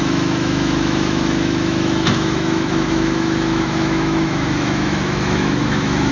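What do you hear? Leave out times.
Caterpillar E120B excavator's diesel engine running steadily.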